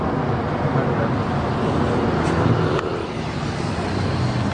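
Road traffic on a busy street: a steady wash of engine and tyre noise from passing cars, with an engine growing louder near the middle as a vehicle goes by close.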